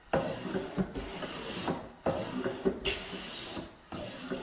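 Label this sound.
hand plane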